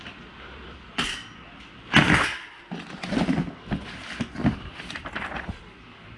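Cardboard shipping box and its paper manual being handled, rustling, with several sharp knocks and clicks; the loudest knock comes about one and a half seconds in.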